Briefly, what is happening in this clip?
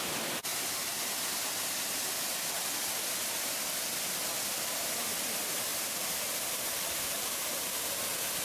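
Rushing water of a waterfall's cascades and rocky stream, a loud, steady rush.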